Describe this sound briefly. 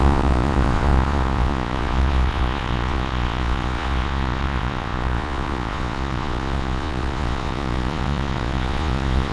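Diesel multiple unit's engines running.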